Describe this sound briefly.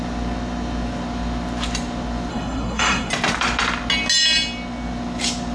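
Light clinks and clatter from tools and door threshold pieces being handled and set down.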